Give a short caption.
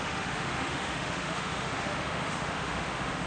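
Steady outdoor ambient noise.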